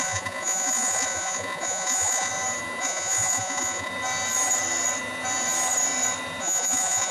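CNC router spindle running with a steady whine while a small necked-down end mill rough-mills the teeth of a metal gear. A high cutting squeal comes in and drops out about once a second as the tool enters and leaves the cut.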